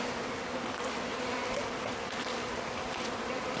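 Honeybees buzzing around open hives, a steady even hum, with a few faint clicks.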